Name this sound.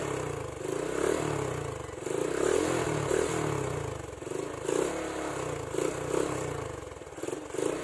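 motorcycle engine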